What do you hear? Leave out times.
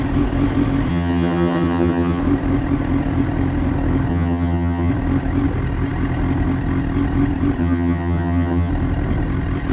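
Honda Fireblade's inline-four engine idling steadily while the bike stands in traffic.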